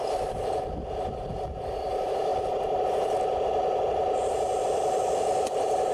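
1:16 scale RC tanks running, giving a steady, unbroken mechanical drone, with wind rumbling on the microphone underneath.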